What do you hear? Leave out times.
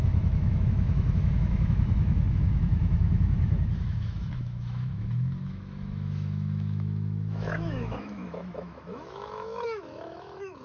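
Adventure motorcycle engine running steadily at road speed, heard through a helmet-mounted camera with a haze of wind noise.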